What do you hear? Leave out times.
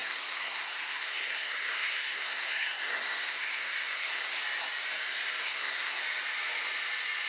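Handheld hair dryer running steadily on high heat, blowing through long hair that is being brushed straight. Its rushing sound holds an even level throughout.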